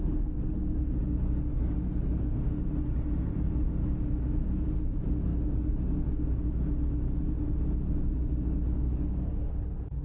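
Car engine and road noise heard from inside a moving car, a steady drone that dips briefly just before the end.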